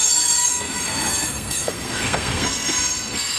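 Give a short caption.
Freight train of tank cars rolling past at close range, the steel wheels squealing against the rails in high steady tones that come and go, over the rumble and clatter of the cars.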